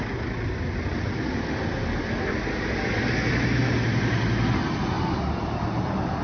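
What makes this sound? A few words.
bus traffic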